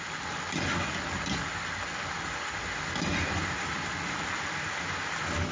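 Pasta and tomato sauce sizzling steadily in a sauté pan over a gas flame turned up high, with three short sharp clicks.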